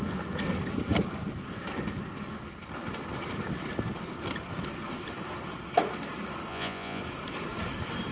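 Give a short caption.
Street noise heard from a moving rickshaw: a steady low rumble of road and traffic with scattered light clicks and knocks.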